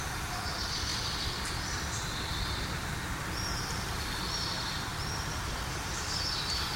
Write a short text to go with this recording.
Night birds in urban surrounding. Recorded with SD mixpre6 and a pair of 172 primo clippys (omni mics) in AB stereo setup.